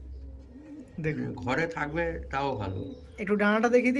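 Domestic pigeon cooing in low, rolling phrases, about a second in and again near the end, over a low steady hum.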